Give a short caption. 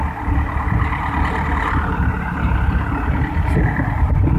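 Mobile truck crane's diesel engine running steadily as it hoists a large steel pipe, with wind buffeting the microphone.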